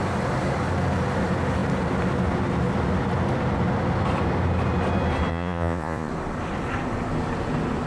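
Street traffic: a motor vehicle's engine rumbling steadily close by, louder for the first several seconds and dropping away about six seconds in.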